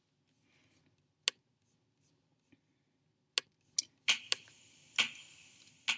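Handling noise close to the microphone: a few sharp clicks spread over the first seconds, then steady rustling with more clicks in the last two seconds, as the recording device is touched and operated.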